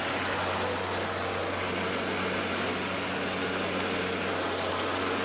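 Greenworks 80V cordless lawn mower running with its blade spinning at a steady speed: an even electric hum under a broad whirring rush of air.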